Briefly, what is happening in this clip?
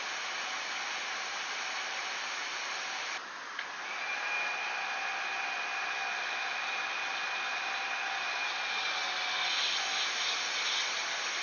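Kärcher K2 Compact electric pressure washer running and spraying asphalt: a steady hiss of high-pressure water with a faint whine from the motor and pump.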